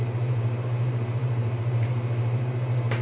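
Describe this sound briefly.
Steady low hum of a rolled-ice-cream cold plate's refrigeration unit running.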